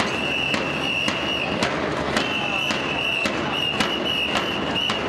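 Murga drums, bass drums with cymbals, pounding a steady beat of about two crashing strokes a second. Over the drums a shrill whistle blows long, held, slightly wavering notes.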